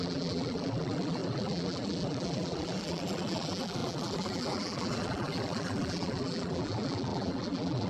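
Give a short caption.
Steady jet noise from T-50B aircraft flying over, their single turbofan engines a continuous loud rushing that neither rises nor fades.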